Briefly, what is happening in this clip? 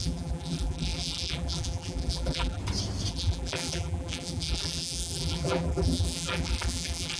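Origami paper being folded and creased by hand: soft rustling and crinkling as fingers slide along the folds.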